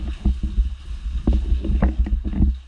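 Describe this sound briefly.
Storm wind buffeting the microphone in a low rumble.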